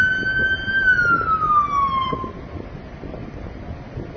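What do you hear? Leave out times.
Police siren giving four short rising whoops.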